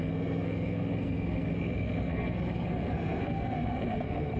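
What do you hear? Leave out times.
Dirt-track race car engine heard from inside the cockpit at racing speed, its pitch repeatedly falling and rising as the throttle comes off and goes back on, with other race cars' engines close by.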